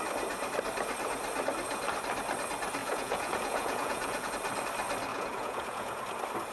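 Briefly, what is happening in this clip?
12¼-inch-gauge steam locomotive Naomi (Exmoor Steam Railway, 2002) running along the line, a rapid steady chuffing mixed with wheels clicking and clattering on the track.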